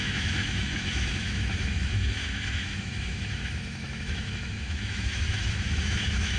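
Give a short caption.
A motorcycle engine running at road speed under a steady rush of wind on the microphone.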